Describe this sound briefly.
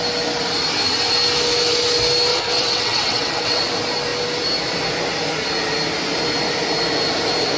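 Philips SpeedPro Aqua Plus cordless stick vacuum running with its wet mop head fitted, sucking up dust while it mops the tiled floor with water. A steady motor whine that swells and eases a little as it is pushed back and forth.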